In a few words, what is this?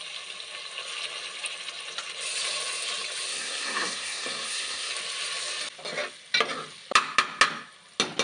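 frying food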